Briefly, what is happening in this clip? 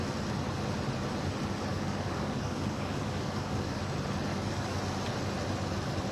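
Cessna 208 Caravan's Pratt & Whitney Canada PT6 turboprop engine and propeller running steadily on approach for landing, heard inside the cockpit together with airflow noise: an even, loud drone with a low hum.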